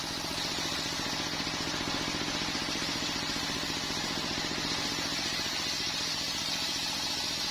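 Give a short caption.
Homemade circular sawmill running steadily on its belt-driven stationary engine, the blade cutting through a coconut-wood beam with a high hiss.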